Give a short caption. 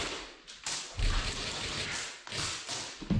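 Footsteps with a few heavy thuds, under loud rustling of clothing and gear close to the microphone as a player moves.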